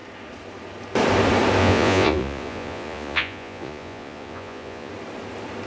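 A loud burst of noise lasting about a second, then about two seconds later a single sharp click of snooker balls striking, over the quiet of the arena.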